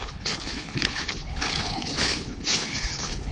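Footsteps crunching and rustling through dry fallen leaves at a steady walking pace, with a low bump on the microphone at the start.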